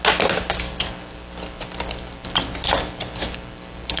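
Light taps and clicks of small metal tools and nails on a leaded-glass panel as a scrap-lead stop is pinned in place. There is a cluster of taps just after the start and another about three seconds in.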